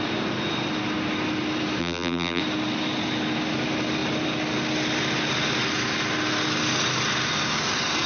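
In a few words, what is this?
freight train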